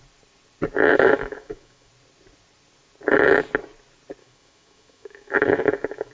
Utena, Lithuania, underwater sound
hydrophone in the swamp
19 August 2013